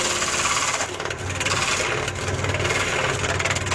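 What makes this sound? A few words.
power tool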